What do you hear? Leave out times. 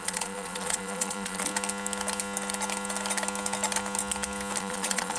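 A steady electrical mains-type hum, with many small clicks and knocks of gloved hands handling a compression tester's hose and fittings on the engine.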